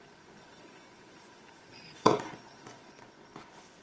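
A single sharp knock on a tabletop about two seconds in, followed by a couple of faint taps, as hands set the crochet work down flat on the table; otherwise quiet room tone.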